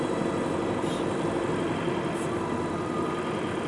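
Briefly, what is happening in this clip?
Car on the move, heard from inside the cabin: steady engine and road noise.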